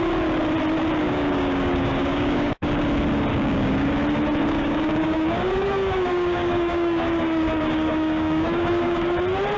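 An x210 racing quadcopter's brushless motors and propellers whine steadily in flight, the pitch dipping and rising with the throttle. It is heard through the onboard camera's microphone, with rushing air noise. The audio drops out for an instant about two and a half seconds in.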